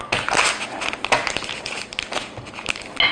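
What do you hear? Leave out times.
Parchment paper crinkling and rustling in irregular crackles as a wooden rolling pin is pressed and rolled over butter folded inside it.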